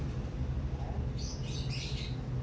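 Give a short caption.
Young parrot chick, held in the hand for eye drops, giving short scratchy squawks in quick clusters, over a steady low hum.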